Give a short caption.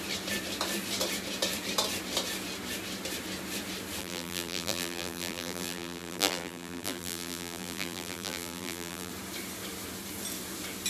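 Food sizzling as it is stir-fried in a wok over a gas wok burner, the metal ladle scraping and stirring in the pan, with a few sharp clanks of ladle on wok. A steady low hum runs underneath.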